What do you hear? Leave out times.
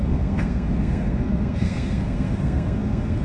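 Sydney suburban train.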